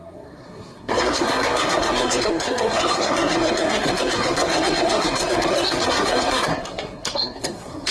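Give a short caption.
Janome computerized sewing machine stitching a fabric strip.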